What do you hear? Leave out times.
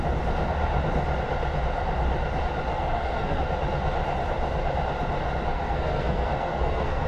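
Running noise heard inside an electric commuter train moving at speed.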